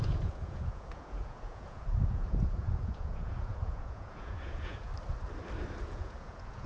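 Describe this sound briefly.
Wind buffeting the microphone of a head-mounted GoPro.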